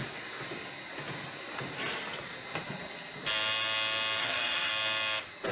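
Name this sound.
buzzer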